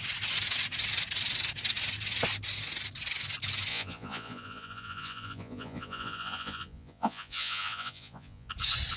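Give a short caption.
Greater coucal nestlings hissing in the nest.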